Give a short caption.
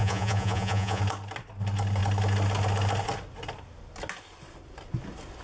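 Electric domestic sewing machine stitching through layered fabric in three runs.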